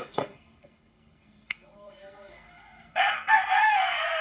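Rooster crowing once, loud and drawn out, about three seconds in and lasting about a second and a half, with a fainter call a little before it. A single sharp click comes just before the middle.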